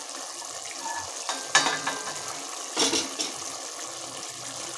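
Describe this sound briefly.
Spiced vegetable masala sizzling gently in a pot on a medium gas flame, with a few sharp metallic clinks.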